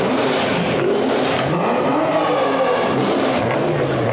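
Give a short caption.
Lamborghini Aventador V12 running at a steady idle.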